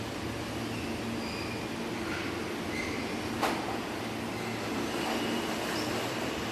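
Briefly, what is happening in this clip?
R160A subway train pulling into an underground station and running alongside the platform, a loud steady rumble of wheels on rail with a low hum.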